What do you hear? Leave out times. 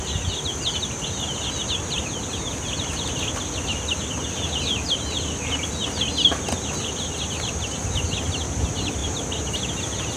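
Young chicks peeping continuously in rapid, high, short chirps over a steady high-pitched drone.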